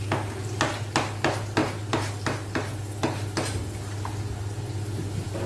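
A knife tapping and scraping on a plastic chopping board about three times a second as diced garlic is knocked off into a wok. Near the end a metal spatula clanks once against the wok.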